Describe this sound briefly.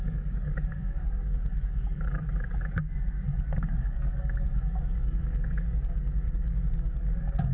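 A charter fishing boat's engines running steadily with a low drone.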